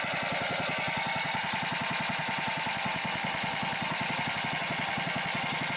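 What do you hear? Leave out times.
Freshly reassembled Lifan 20 hp single-cylinder OHV petrol engine running steadily at a constant speed, with fast, even firing pulses.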